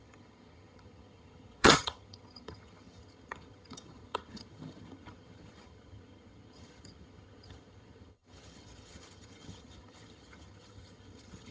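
Plastic visor base plate of a Shark Ridill helmet being worked by hand: one loud sharp snap about one and a half seconds in, then a run of lighter plastic clicks over the next few seconds and a few more a little later.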